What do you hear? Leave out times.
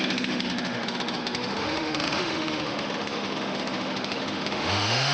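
Chainsaw cutting into the base of a standing hardwood tree to fell it, running at high revs. Several times the revs drop away and climb back up.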